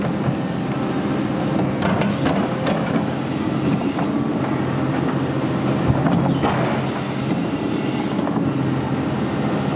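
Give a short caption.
Doosan crawler excavator's diesel engine running steadily under load while the bucket digs into soil, with irregular clanks and scrapes of the bucket and earth.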